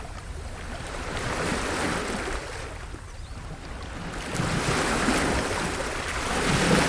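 Sea surf washing on a beach: a steady rush that swells, eases about two and a half seconds in, and swells again.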